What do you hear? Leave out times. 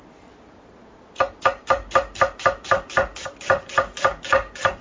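Kitchen knife slicing a red onion on an end-grain wooden cutting board.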